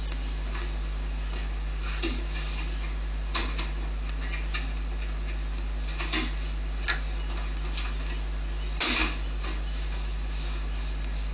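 Fan and clip-on cover being fitted back onto a Dimension Elite 3D printer: scattered clicks and knocks of parts being handled and snapped into place, the loudest a sharp knock about eight and a half seconds in, over a steady low hum.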